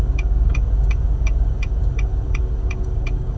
Sound effects > Vehicles
Driving down the road and needing to switch lanes.